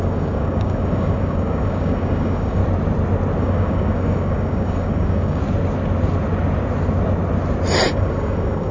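Steady low drone of a large car ferry's diesel engines across the water as it manoeuvres in the harbour, with one brief sharp noise about seven and a half seconds in.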